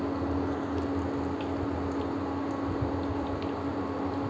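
Kofta balls of paneer and potato sizzling steadily in hot oil in a frying pan, with scattered small pops and crackles, over a steady low hum from the induction cooktop.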